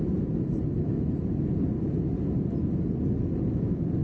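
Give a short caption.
Cabin noise of an Airbus A320-family jet airliner in flight: the steady, low rush of the engines and airflow, heard inside the cabin.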